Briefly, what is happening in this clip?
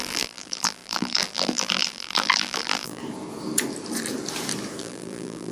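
Hands pressing and squeezing slime, some of it studded with foam beads, giving wet crackling and popping clicks. The clicking comes in three busy stretches.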